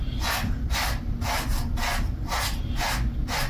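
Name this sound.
dog brushing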